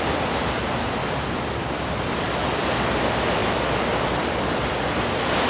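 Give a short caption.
Small waves washing up onto a sandy beach.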